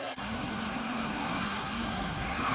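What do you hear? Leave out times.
Turbocharged Toyota Supra engine revving and accelerating hard in a string of short clips that cut abruptly from one to the next, its pitch climbing and falling with the throttle and gear changes.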